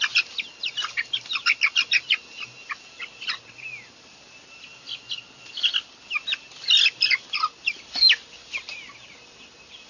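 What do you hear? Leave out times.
Young chickens cheeping and clucking.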